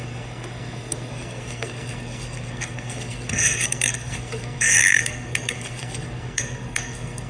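Small hand tools and metal pump parts being handled: a scraping rustle just before halfway, a louder one about four and a half seconds in, then a few light sharp clicks, over a steady low hum.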